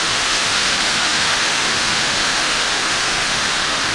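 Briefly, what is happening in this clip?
Steady rain: an even, unbroken hiss of falling rain, with no single drops standing out.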